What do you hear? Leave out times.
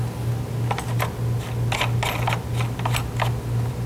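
Hands fitting and hand-tightening a double O-ring hose connection with its plastic nut: a run of small irregular clicks and taps.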